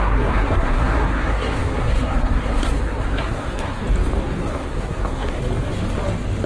Athens, district near Acropolis - evening walk
(binaural) walking around narrow streets in a district at the foot of Acropolis. Passing by souvenir shops, restaurants and cafes. some empty, some buzzing with conversations. (sony d50 + luhd pm-01 bins)
Athina, Greece